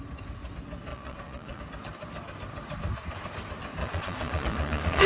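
Miniature steam locomotive 'Afon Glaslyn' No. 1 running, its exhaust beating rapidly and growing louder as it comes closer. Near the end its whistle sounds, one steady loud note.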